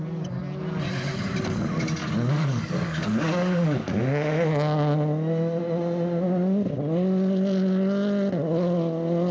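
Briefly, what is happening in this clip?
Rally car engines at full throttle on a gravel stage, the pitch climbing and dropping back several times as the cars accelerate through the gears.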